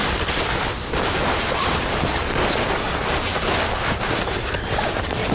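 Nylon fabric of a padded jacket rustling as it is crumpled and stuffed into a backpack, an uneven scratchy swishing with small crackles throughout.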